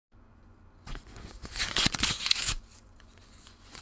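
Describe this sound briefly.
Brown kraft paper mailer crinkling and tearing as it is handled and opened.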